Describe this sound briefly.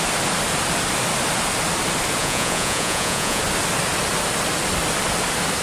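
Waterfall pouring: a steady, even rush of falling water that does not change.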